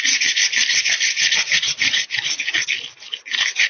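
The blade of a large, old, rusty pair of scissors is rubbed rapidly back and forth on wet black abrasive paper, a fast gritty rasping at about seven strokes a second, as the blade is sharpened and scoured clean of rust.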